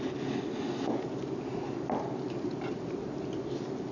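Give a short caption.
Sharp metallic clinks and clanks over a steady low hum.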